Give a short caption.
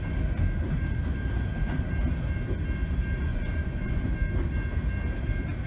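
Union Pacific coal train's hopper cars rolling steadily past: a continuous low rumble of steel wheels on rail. A steady high-pitched tone sounds over it throughout.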